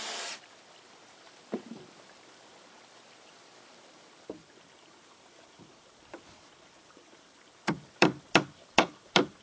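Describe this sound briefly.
Hammer blows on timber boards.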